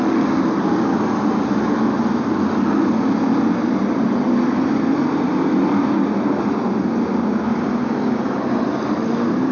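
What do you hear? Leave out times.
A pack of V8 stock car engines racing, a loud continuous blend of engines whose pitch rises and falls as the cars accelerate and lift around the oval.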